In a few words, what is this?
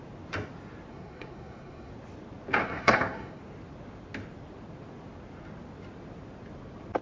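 metal parts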